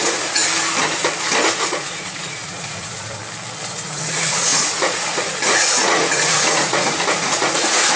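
Metal spatula scraping round a metal kadai, stirring a thick ground mustard, poppy-seed and green-chilli paste that sizzles in oil with fried onions. The stirring eases off for a second or two in the middle, then picks up again.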